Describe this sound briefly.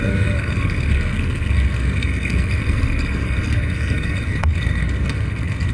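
Racing outboard motor on an A-Stock hydroplane running at low speed.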